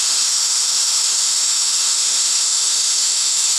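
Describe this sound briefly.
Steady hissing rush of exhaust gas from a just-started Ford 6.7 L Power Stroke diesel, blowing a cloud of white vapour past the microphone.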